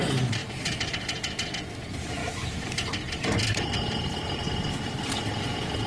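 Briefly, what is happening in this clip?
Tour boat's engine running steadily at idle.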